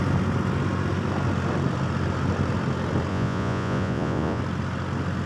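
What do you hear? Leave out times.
Solis 4415 two-wheel-drive tractor's diesel engine running steadily while pulling a cultivator through dry soil.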